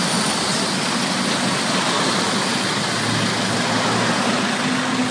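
Steady outdoor noise of road traffic and wind, even throughout with no distinct event.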